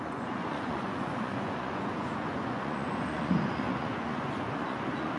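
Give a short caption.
Steady, even rumble of distant road traffic.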